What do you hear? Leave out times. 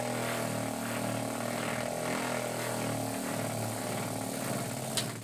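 Washing-machine motor running on 36 volts, spinning a three-blade propeller on a long PVC-pipe shaft.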